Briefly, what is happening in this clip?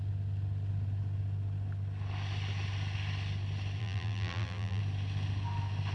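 Hot-air SMD rework station blowing, an airy hiss over a steady low electrical hum.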